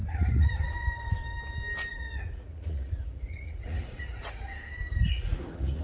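A rooster crowing: one long, level, drawn-out call of about two seconds, followed by fainter, shorter calls. Low rumble of wind and handling noise on the microphone underneath.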